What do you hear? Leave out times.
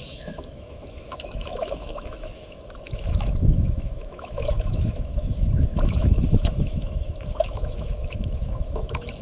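Kayak being paddled: water drips and splashes off the paddle and laps against the hull in many small ticks and trickles. Surges of low rumble come and go.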